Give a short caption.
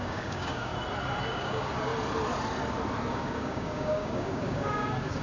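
Outdoor ambience of road traffic and several people talking at a distance.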